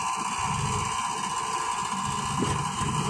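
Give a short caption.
Tractor diesel engines running hard under load while pulling against each other in a chained tug-of-war.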